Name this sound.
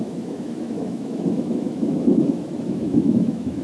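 thunder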